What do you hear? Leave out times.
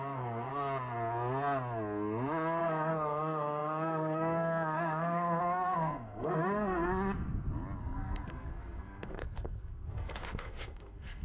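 Dirt bike engine revving hard under load on a hill climb, its pitch rising and falling with the throttle.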